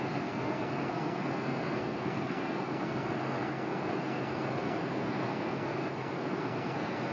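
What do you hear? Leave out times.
Steady din of a poultry processing line: water spraying from overhead nozzles over the carcasses and the shackle conveyor machinery running.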